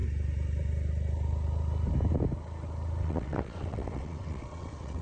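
Motorcycle engine running steadily while riding, easing off about halfway, with a few knocks and rattles along the way.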